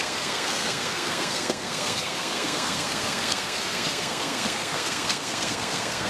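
Small sea waves breaking and washing in the shallows, a steady hiss of surf.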